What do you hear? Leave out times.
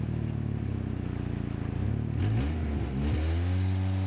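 Jeep Wrangler engine running.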